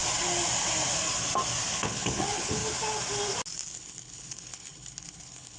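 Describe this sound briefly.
Okra frying in oil in a pan: a steady sizzle.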